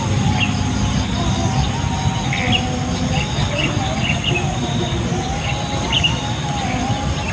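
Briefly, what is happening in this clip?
Night-time outdoor ambience.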